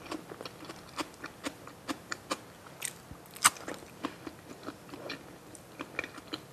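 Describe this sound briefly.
Close-miked eating: a person biting and chewing grilled pork meatballs and red sausage, with many irregular crisp clicks and crunches.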